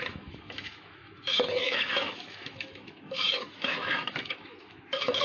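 Metal spoon scraping and clinking against a steel pot while raw chicken, onion and ginger-garlic paste are stirred together, in repeated strokes with short pauses between.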